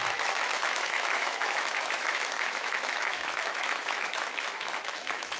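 Audience applauding: dense clapping from a crowd, easing off slightly toward the end.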